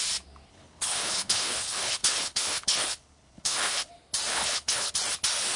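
Small touch-up spray gun spraying etch primer: a hiss of air and paint mist in a run of short bursts as the trigger is pulled and released, with brief breaks between them.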